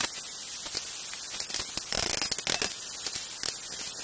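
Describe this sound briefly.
Sharp metallic clicks and knocks from hand work on a steel rail track, over a steady hiss.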